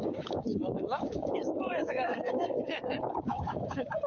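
Voices over water sloshing and splashing against stones as a hand swishes through the shallows.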